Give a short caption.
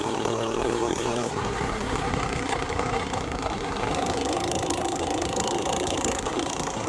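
Go-kart's small single-cylinder engine heard from the driver's seat, its pitch climbing in long pulls on the straights and dropping away each time the throttle is lifted for a corner, several times over. Wind rush and track rumble run underneath.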